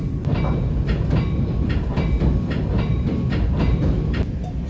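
Passenger train running along the line, heard from inside the car: a steady low rumble with the clickety-clack of the wheels over rail joints, about three clicks a second, thickest through the middle.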